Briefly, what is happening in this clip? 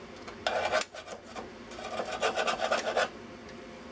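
Hand scraper scraping rust off the corroded top of a sheet-metal electrical box, in quick back-and-forth strokes.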